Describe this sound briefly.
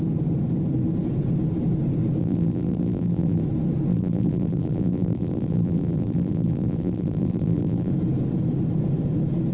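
Steady cabin drone of a Boeing 777-300ER in flight: its GE90 jet engines and the rushing air over the fuselage, heard from a seat over the wing as a loud, even, low noise.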